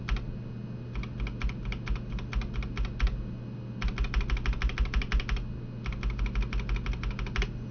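An unlubed NovelKeys Cream linear switch in an IDOBAO ID80 mechanical keyboard, one key pressed rapidly again and again in quick runs of clicks with short pauses between them. Unlubed, the switch keeps a scratchy, pingy noise from its stem slider and spring.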